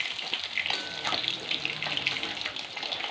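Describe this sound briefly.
Pieces of aar catfish frying in hot oil in an aluminium wok, a steady sizzle. Sharp clinks and scrapes of a steel spatula against the wok come through it as the pieces are turned and lifted out.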